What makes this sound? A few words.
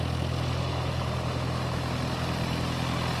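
airplane engine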